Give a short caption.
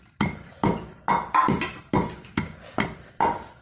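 Wooden pestle pounding cumin seeds and salt in a stone mortar.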